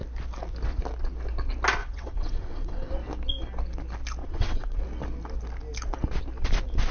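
Close-miked chewing and biting of red-coated fried chicken wings: irregular sharp crunching clicks over a steady low hum.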